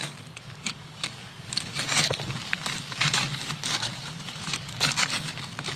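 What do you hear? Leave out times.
Close handling noise.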